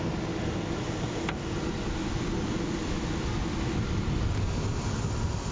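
Steady rush of airflow over the canopy of a Schleicher ASK 13 glider, which has no engine, during a low pass over the runway. A single short click comes about one and a half seconds in.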